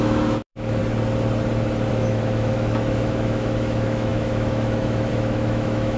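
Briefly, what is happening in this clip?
Heavy truck diesel engine running steadily at a constant speed, as on a concrete pump truck working at a pour.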